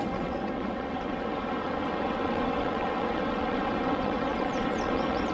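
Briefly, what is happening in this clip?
HO-scale model freight train running on the layout.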